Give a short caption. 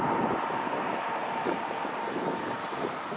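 Jet noise from an Airbus A320-232 on final approach, its two IAE V2500 turbofans at approach power.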